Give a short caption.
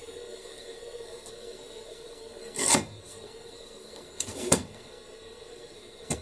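Bar clamps being handled and set on a wooden workbench: about six scattered knocks and clanks of the clamps against the bench, over a steady background hum.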